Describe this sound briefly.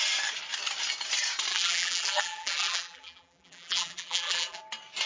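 Scrap light-fixture parts being handled and dropped: metal plates, white lamp housings and fluorescent tubes. First come a few sharp ringing metallic clinks.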